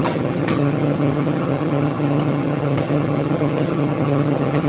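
Steady low machine hum of a kitchen appliance or vent fan, with about six light clicks of a spoon against the skillet as the thickening gravy is stirred.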